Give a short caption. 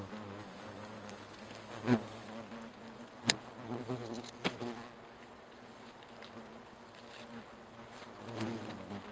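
Asian hornets (Vespa velutina) buzzing as they fly close past the microphone, the pitch wavering as they come and go: defending workers from a disturbed colony.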